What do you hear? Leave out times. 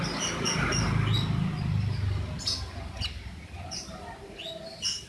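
Baby lovebird chirping in short, high begging calls as it is hand-fed soft food.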